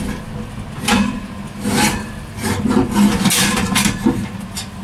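Wire rack of a Panasonic steam oven scraping and clattering on its runners as it is pulled out with a ceramic bowl on it: a series of short scrapes and knocks about a second apart, the loudest about three and a half seconds in.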